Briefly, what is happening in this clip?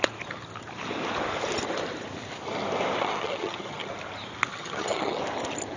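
Small waves washing in and out on a sandy shore.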